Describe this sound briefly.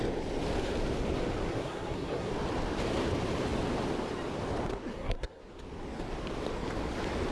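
Ocean surf breaking and washing over the granite boulders of a jetty, a continuous loud rush of water.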